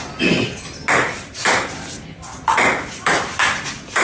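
Table tennis ball clicking off paddles and the table during a rally: a few spaced hits with about a second's pause after the first ones, then quicker back-and-forth hits in the second half.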